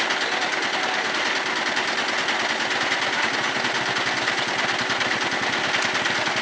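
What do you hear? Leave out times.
Level-crossing warning bell ringing without a break: a fast, even rattle of strikes over one steady tone.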